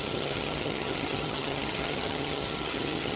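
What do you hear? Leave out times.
PET bottle recycling line machinery running: a loud, steady mechanical din with a few faint steady tones under a dense hiss, with no pauses or separate knocks.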